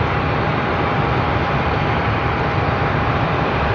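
Airbus A319-132's IAE V2500 turbofan engines running at taxi idle as the airliner rolls along the taxiway: a steady jet rumble with a thin, even whine over it.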